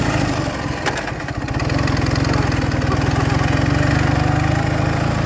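Ural motorcycle's air-cooled flat-twin engine catching right at the start, then running steadily at idle with an even low pulse.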